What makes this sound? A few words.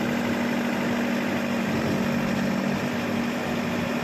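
combine harvester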